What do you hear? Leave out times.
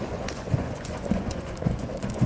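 Hooves of a Quarter Horse gelding loping on sand arena footing: a continuous run of hoofbeats, with a few sharper clicks standing out now and then.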